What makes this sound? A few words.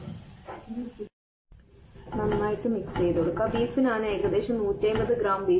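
frying pan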